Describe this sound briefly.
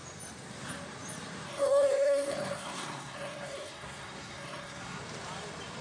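Road traffic at a roadside: vehicles running and passing, with people's voices in the background.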